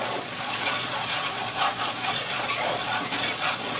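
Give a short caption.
Thick masala paste frying with a steady sizzle in a nonstick pan.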